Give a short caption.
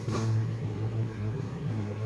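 A steady low mechanical hum in a kitchen, with fish simmering in a wok on a gas hob.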